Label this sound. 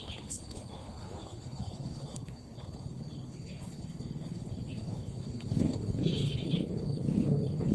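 birds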